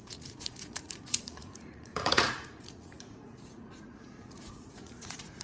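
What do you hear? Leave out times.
Cellophane wrapper of a trading-card cello pack being torn open and crinkled, with the cards handled.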